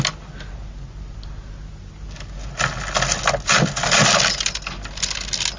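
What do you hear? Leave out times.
Handling noises: rustling as fur pelts in a chest are shifted, with scattered small clicks and clatters as a string of beads is fingered.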